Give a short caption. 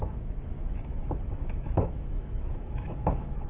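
Fork mashing bananas in a bowl: irregular clicks and taps of the fork tines against the bowl.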